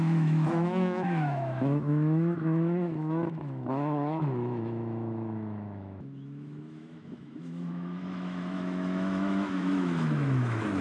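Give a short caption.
Small rally hatchback engines driven hard on a stage, one car after another: revs rising and falling quickly through corners.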